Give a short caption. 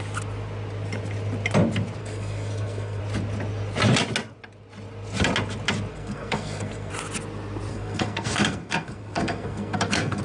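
Pontiac LeMans steering column housing knocking and scraping against the dash as it is handled and shifted by hand. There are a few single knocks.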